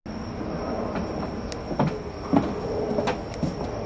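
Pub room ambience: a steady background hum with a thin high whine, and scattered sharp knocks and clinks, the loudest about two and a half seconds in. The sound starts after a moment of silence.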